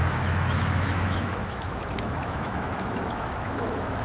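Shallow creek water running and trickling steadily over mud and leaf litter.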